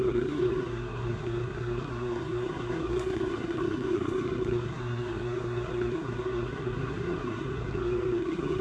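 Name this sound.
floor machine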